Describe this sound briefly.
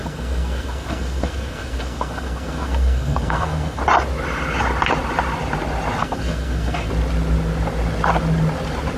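Paperboard tea box handled and opened by hand: cardboard rustling and scraping with a few sharp clicks and snaps as the tuck flap is pulled open.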